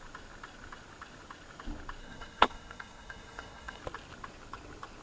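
Low-temperature-differential beta Stirling engine running on the heat of a cup of tea, its mechanism making a faint, rapid, even ticking as the flywheel spins. A single sharper click about two seconds in.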